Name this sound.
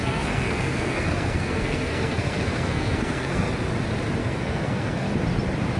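road traffic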